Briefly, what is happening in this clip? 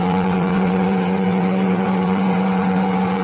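Four-blade, 102 hp wood chipper running at speed with a steady hum.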